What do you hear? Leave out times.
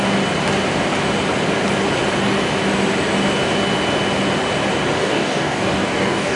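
Steady platform hum beside a standing W7 series shinkansen train: an even hiss with a low steady tone and a faint high whine, the kind given off by a stationary train's air-conditioning and electrical equipment.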